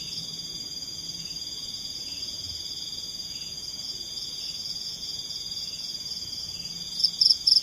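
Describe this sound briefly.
Night-time forest chorus of insects.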